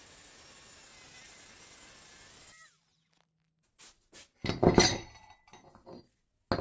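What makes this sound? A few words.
angle grinder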